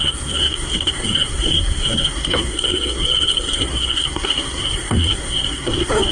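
An insect, cricket-like, chirping steadily in short pulsed chirps, about three a second, with a few soft knocks scattered through.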